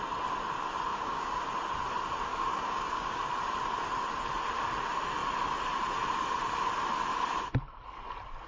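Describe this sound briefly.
River water.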